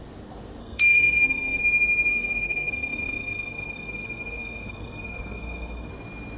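A single struck metal chime rings out with a high, clear tone about a second in, then slowly fades with a gentle pulsing.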